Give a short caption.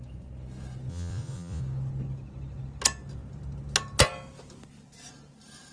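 The lever of a campsite power panel's 30-amp circuit breaker being snapped over by hand: a sharp click.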